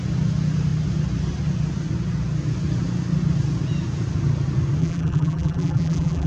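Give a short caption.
Steady low rumble, engine-like, with a few faint short high notes.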